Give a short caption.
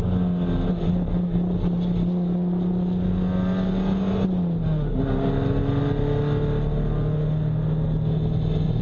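Nissan 240SX race car engine under load.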